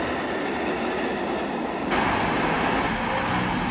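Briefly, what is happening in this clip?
Freight train of long tank wagons rolling past at speed: steady wheel-on-rail noise with the clickety-clack of the wagons over the rail joints.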